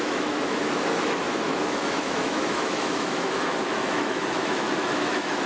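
Ferry's engines running as the ship gets under way: a steady, even rumble.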